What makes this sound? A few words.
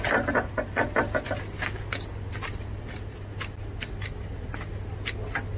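flower stems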